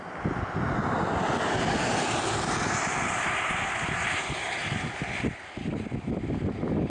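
A vehicle passing close by on the road: its tyre and engine noise swells within the first second or so, holds, then fades and cuts away about five and a half seconds in. Wind buffets the microphone underneath.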